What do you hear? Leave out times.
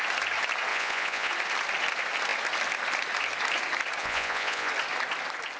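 Audience applauding in a large hall.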